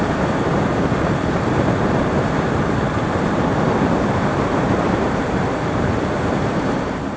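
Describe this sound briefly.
Wind rushing over the microphone of a motorcycle riding at highway speed, a dense steady noise with the bike's engine and road noise underneath.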